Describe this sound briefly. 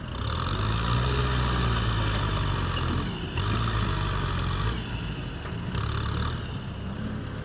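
Kubota M6040SU tractor's diesel engine working under load as its front dozer blade pushes dirt and brush, the engine note rising and falling again and again.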